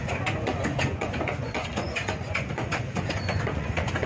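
A long fish knife scraped rapidly along the skin of a large fish on a wooden block: a quick, irregular run of sharp scrapes and clicks, several a second, over a steady low background rumble.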